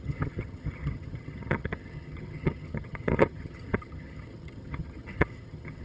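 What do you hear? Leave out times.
Footsteps on dry grass and dirt with gear rustling, from a person walking.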